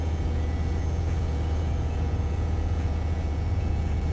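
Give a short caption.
Hi-Max ultralight aircraft's engine and propeller droning steadily in flight, heard from inside the cockpit.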